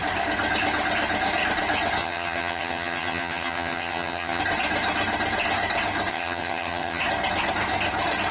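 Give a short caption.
Small L-9 thermoacoustic toy engine running on its methylated-spirit lamp: the single piston and flywheel keep up a faint, even mechanical whir with light regular ticking. The engine seems to be slowing down as it warms, which the owner isn't sure is normal.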